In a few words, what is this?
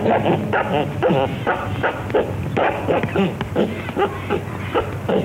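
chimpanzee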